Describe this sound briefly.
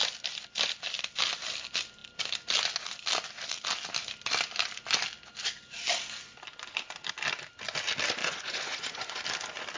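Dense, irregular crackling and crinkling while salt is sprinkled by hand over the filling on the parchment-lined dough.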